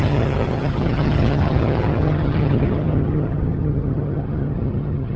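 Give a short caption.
Missile launch.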